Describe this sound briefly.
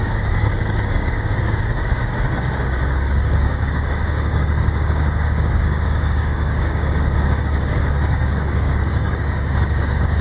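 Cessna 172's piston engine and propeller droning steadily, heard from inside the cockpit on a landing approach.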